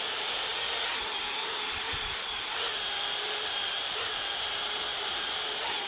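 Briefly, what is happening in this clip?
A handheld power tool running steadily in two long runs.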